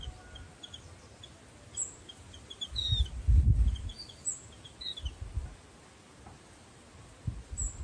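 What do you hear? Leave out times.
White-eyes chirping at the nest: a long run of short, high chirps, some quick and twittering. A few low rumbles.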